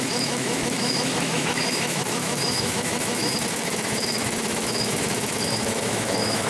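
Homemade electrofisher's 12 V to 220 V inverter running in pulsed mode: a faint, fast, high-pitched ticking buzz, with a short high chirp repeating about every three-quarters of a second.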